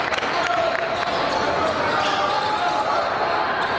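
Basketballs bouncing on a hardwood court, many short knocks, over a steady mix of overlapping voices, carrying the echo of a large sports hall.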